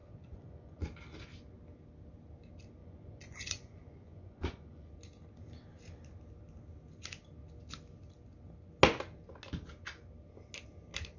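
Scattered small metal clicks and taps of a Glock 23 slide's parts being handled and fitted as the extractor plunger and spring go back in, with one sharper click about two-thirds of the way through.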